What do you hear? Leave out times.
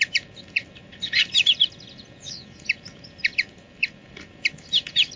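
A flock of common linnets calling: many short, quick chirps and twitters in scattered runs, over a faint steady hum.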